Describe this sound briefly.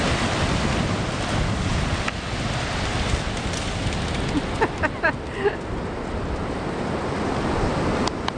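Ocean surf washing up the beach, with wind buffeting the microphone.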